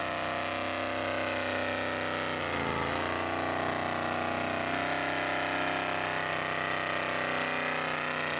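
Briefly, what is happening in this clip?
Engine of a lifted mud truck on tractor tires running hard under load as it pushes through deep mud.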